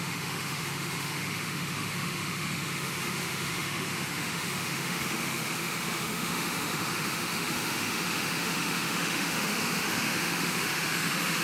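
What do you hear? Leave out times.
John Deere 5045D tractor's three-cylinder diesel engine running steadily under load as it drives a rear rotary tiller through a flooded rice paddy.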